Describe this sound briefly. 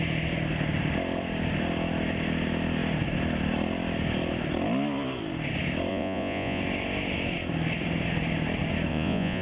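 Dirt bike engine running under way on a sandy trail, heard from the bike itself.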